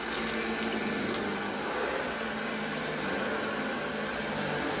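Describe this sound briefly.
Hoover Junior upright vacuum cleaner running steadily with a constant motor hum as it is pushed over a shag rug, sucking up sawdust.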